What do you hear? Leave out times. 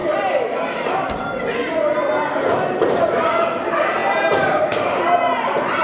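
Overlapping voices of wrestlers and spectators shouting and talking throughout, echoing in a large hall.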